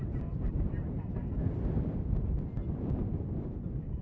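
Wind buffeting the microphone: a loud, uneven low rumble that swells and dips, with faint voices in the background.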